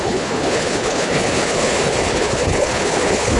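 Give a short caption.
Steady rush of an artificial waterfall's water cascading over boulders into the canal below.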